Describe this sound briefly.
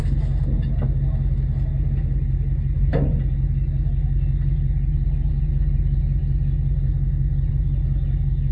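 An engine running steadily at idle, a constant low rumble.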